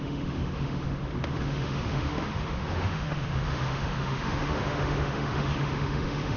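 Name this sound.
surf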